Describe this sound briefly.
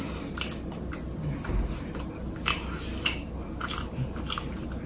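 Close-miked eating sounds: soft, irregular chewing clicks from a person eating pastry.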